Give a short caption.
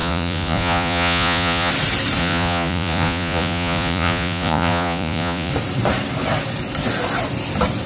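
Ground tomato and plum sizzling in a hot wok as it is stirred, the spatula scraping and tapping against the pan.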